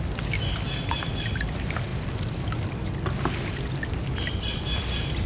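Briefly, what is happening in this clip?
Water dripping and lapping around a small boat as a gill net with floats is handled, over a steady low hum.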